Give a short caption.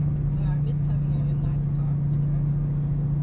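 Lamborghini's engine droning steadily while cruising, heard from inside the cabin, with road noise underneath.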